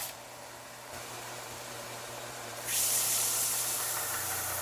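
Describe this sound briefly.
6x48 belt sander running with a steady motor hum while a steel spear tip is ground against the abrasive belt, a bright hissing grind.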